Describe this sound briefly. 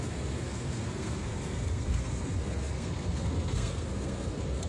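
Steady road and engine noise from inside a moving vehicle driving through a road tunnel, heavy in the low end and without a break.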